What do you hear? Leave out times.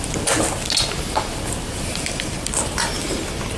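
A young animal sucking milk from a baby bottle's rubber teat.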